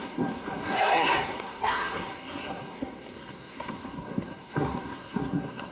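A few high-pitched shouted calls from voices in a small hall, loudest around a half to one and a half seconds in, then a few dull thumps near the end.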